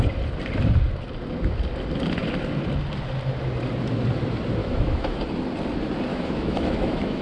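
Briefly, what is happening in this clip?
Mountain bike riding fast over a rough, potholed dirt track: a steady rumble of the tyres on the ground, with scattered knocks and rattles from the bike as it hits bumps and potholes.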